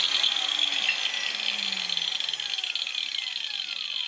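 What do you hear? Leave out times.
Makita variable-speed angle grinder with a flap disc grinding a steel plate.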